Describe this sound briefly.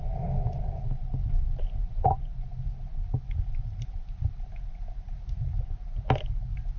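Muffled underwater sound picked up by a camera held underwater: a steady low rumble with a faint steady hum above it, broken by scattered sharp clicks and knocks.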